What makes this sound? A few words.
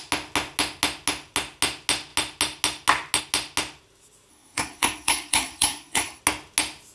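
hammer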